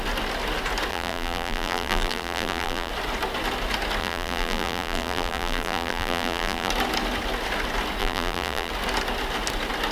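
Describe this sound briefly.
Steady rain with a low hum beneath it.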